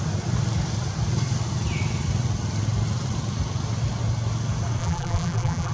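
Steady low engine rumble of motor traffic, with one short high chirp about one and a half seconds in.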